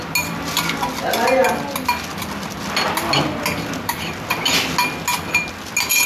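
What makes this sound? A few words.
spoon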